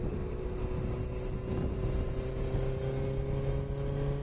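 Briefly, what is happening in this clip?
Honda CBR400RR's inline-four engine running under way, heard from a helmet camera with wind rushing over the microphone. The engine note sags a little.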